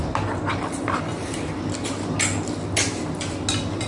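Eating close to the microphone: chewing and lip smacks, heard as scattered short sharp clicks, with a light spoon clink, over a steady low hum.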